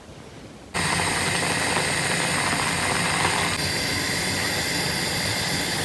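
Steady hiss from a stovetop moka pot brewing coffee on a gas burner, starting abruptly about half a second in.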